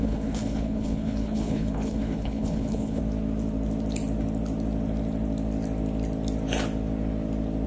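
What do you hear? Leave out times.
Close-up eating sounds: fingers mixing rice and curry on a plate, with scattered small wet clicks of the mouth.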